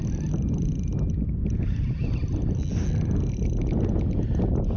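Wind buffeting the microphone: a steady, loud low rumble with no clear pitch.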